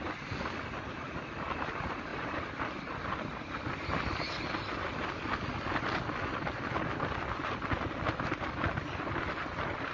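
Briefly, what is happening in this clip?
Wind rushing over the microphone of a camera riding in open air through traffic, with steady vehicle engine and road noise underneath.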